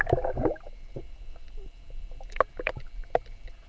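Underwater sound heard through a submerged action camera: bubbles gurgling away just after going under, then scattered sharp clicks and crackles in the water, over a faint steady whine.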